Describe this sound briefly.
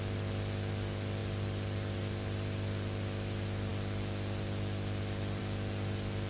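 Steady electrical mains hum with a constant hiss and nothing else: the empty soundtrack of a silent-film transfer.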